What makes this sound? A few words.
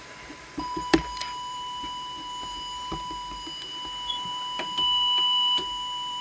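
test tone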